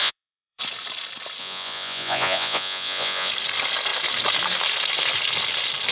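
Whole fish deep-frying in hot oil in an aluminium wok: a steady sizzle with fine crackles and spits. The sound cuts out for a moment about half a second in.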